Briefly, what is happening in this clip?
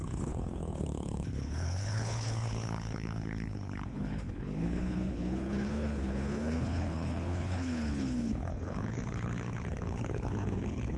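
Sport quad engines revving hard under throttle, the pitch climbing and dropping again and again through gear changes, with abrupt jumps in the sound at several edits between clips.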